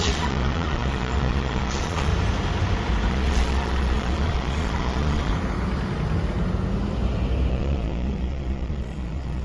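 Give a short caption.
Road traffic with heavy trucks passing close: a steady low rumble of engines and tyres.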